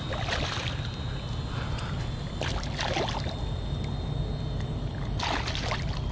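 A hooked bass thrashing and splashing in shallow water at the bank as it is grabbed by hand, in three splashy bursts over a steady low rumble.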